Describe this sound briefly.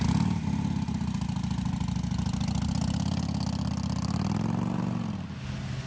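Several V-twin motorcycles, a Ducati Scrambler and a Harley-Davidson among them, idling together with engine revs rising and falling several times as the bikes pull away.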